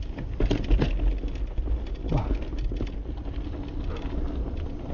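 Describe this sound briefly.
Mountain bike riding down a dirt trail: tyres rolling over rough ground with a low rumble and frequent knocks and rattles from the bike.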